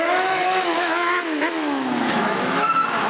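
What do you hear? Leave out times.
Sportbike engine revving up and falling back again and again during stunt riding, with the rear tyre squealing and skidding on the asphalt.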